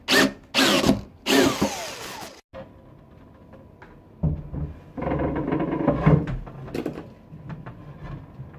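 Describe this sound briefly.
Knocks on wood and rough wood scraping as a wooden desktop and drawer cabinet are tapped and shifted into place.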